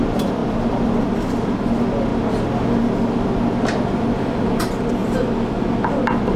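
A steady mechanical hum, with a few light clicks and clinks from a knife and a ceramic plate being handled; the clicks come a few times, with a small cluster near the end.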